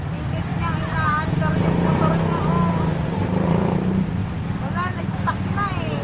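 Street traffic: motorcycle and vehicle engines running, the hum swelling in the middle as one passes close, with people talking in the background.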